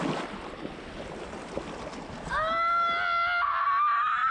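A child's long, high-pitched scream begins about halfway through, holds one steady pitch for about two seconds, then cuts off abruptly. Before it, shallow surf washes and splashes.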